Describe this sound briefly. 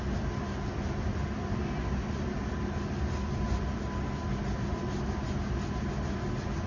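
Graphite pencil scratching lightly across paper in long sketching strokes, over a steady background hum.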